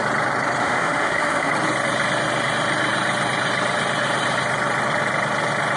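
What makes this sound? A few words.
tractor engine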